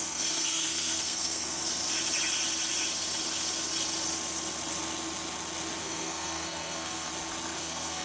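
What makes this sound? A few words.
lathe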